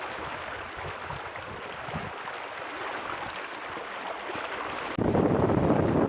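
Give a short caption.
Strong wind buffeting the microphone of a camera mounted on a small sailing catamaran, over water rushing and splashing along the hull.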